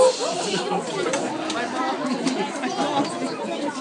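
Chatter of many overlapping voices in a large room, opening with one short, loud voice.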